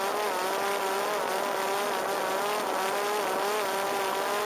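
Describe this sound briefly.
Parrot Disco fixed-wing drone's electric motor and rear pusher propeller running steadily in flight: a whine whose pitch wavers slightly, over a steady hiss of rushing air.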